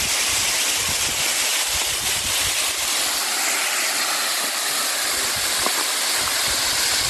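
Mountain waterfall rushing with a steady hiss of falling water, with irregular low buffeting on the microphone underneath.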